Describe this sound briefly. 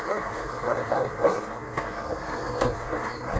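Dogs barking faintly among steady outdoor background noise, with no single loud event.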